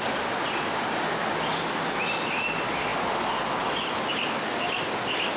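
Small birds chirping: a brief whistled note about one and a half seconds in, then a quick run of short chirps near the end, over a steady background hiss.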